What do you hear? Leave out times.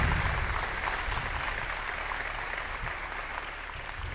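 A group of people applauding, with a low rumble underneath.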